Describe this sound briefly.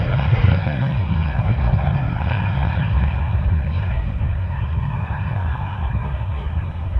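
Airbus A320 jet engines at takeoff power on the takeoff roll.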